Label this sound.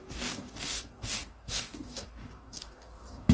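cloth rubbing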